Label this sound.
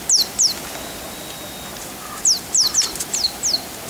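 toy mouse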